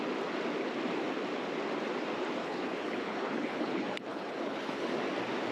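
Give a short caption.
Mountain stream water rushing steadily.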